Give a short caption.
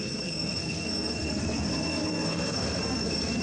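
Insects droning steadily in a high, unbroken whine.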